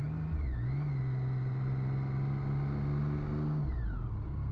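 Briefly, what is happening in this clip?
Motorcycle engine heard from the rider's seat.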